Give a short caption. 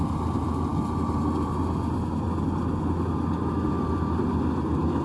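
Maxxi NDR85 Turbo Matic combine harvester running while it harvests rice, its engine and threshing machinery a continuous steady drone.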